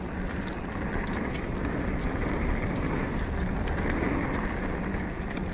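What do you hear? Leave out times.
Mountain bike rolling along a dirt singletrack.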